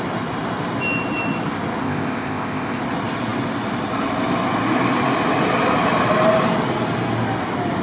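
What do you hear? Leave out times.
Heavy trucks running in city street traffic, with a steady engine and road rumble.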